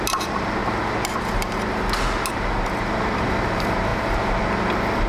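Screwdriver loosening the screws on a large-format printer's print-head carriage base, with scattered metal clicks and ticks, over a steady hum.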